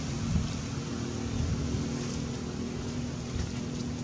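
A motor running steadily out of view: a low rumble with a constant hum, and a few faint light ticks above it.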